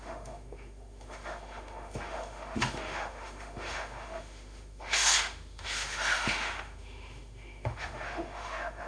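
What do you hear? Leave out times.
A metal spoon stirring melted butter into thick sweet potato pudding batter in a plastic bowl: a run of short scraping strokes.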